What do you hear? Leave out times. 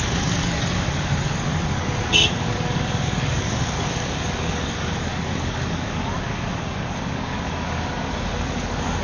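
Komatsu hydraulic excavator's diesel engine running steadily as it lowers a concrete box-culvert section.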